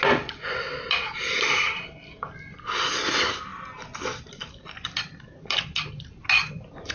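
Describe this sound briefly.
A person eating very spicy instant noodles: chewing and slurping, with repeated short hissing breaths through the mouth against the chili heat. A couple of sharp clicks of the chopsticks against the plate.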